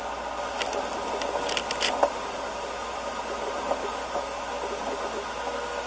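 Steady low hiss of room noise, with a few faint small clicks about a half to one and a half seconds in.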